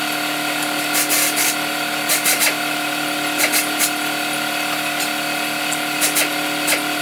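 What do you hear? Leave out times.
A few light clicks and taps of hand work on metal parts and wiring.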